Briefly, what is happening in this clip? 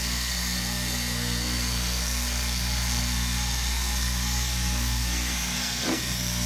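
Electric straight-knife cloth cutting machine running steadily, its upright reciprocating blade cutting through a stack of fabric layers. A few short clicks come through the motor hum.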